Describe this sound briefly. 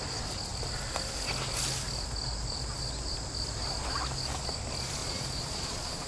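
A singing insect's high, steady trill, pulsing rapidly, over a low outdoor rumble.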